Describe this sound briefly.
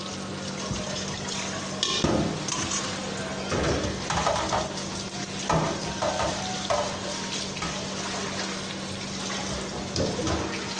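Kitchen tap running into a stainless steel bowl in a steel sink, the water splashing as the bowl is rinsed, with a few knocks and clanks of the metal bowl against the sink.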